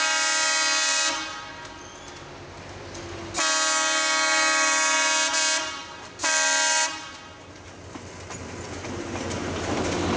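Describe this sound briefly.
Horn of a former Southern Railway GE B23-7 diesel locomotive sounding a series of long and short blasts over the low rumble of the approaching train.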